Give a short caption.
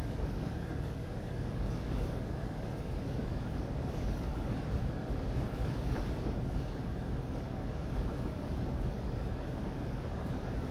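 Volvo B7TL double-decker bus's six-cylinder diesel engine running under way, a steady low rumble with a faint whine that rises and falls a few times.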